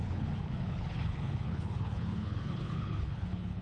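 Yamaha MT-15's 155 cc single-cylinder engine running steadily at low speed as the motorcycle rides off.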